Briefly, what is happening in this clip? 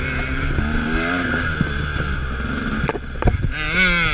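KTM 300 two-stroke dirt bike engine revving up and easing off over and over as the bike is ridden along a rough trail.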